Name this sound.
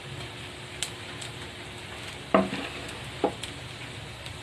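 sizzling plate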